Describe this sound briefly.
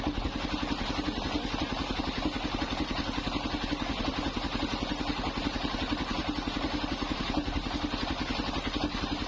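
Engine of a belt-driven circular sawmill running steadily with its blade spinning.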